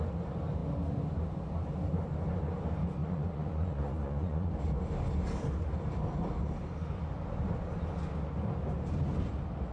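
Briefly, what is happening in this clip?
Tram running along its track: a steady low rumble of wheels and running gear, with a faint steady hum and a few sharp clicks from the wheels on the rails.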